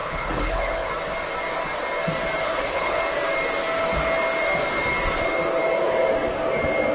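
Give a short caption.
A small electric motor runs steadily with a whining hum.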